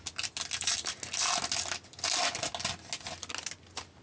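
Foil wrapper of a 2019-20 Upper Deck Series 1 hockey card pack torn open and crinkled, in several short rustling bursts with the loudest tear about two and a half seconds in. Lighter rustles and clicks follow as the cards are slid out of the pack.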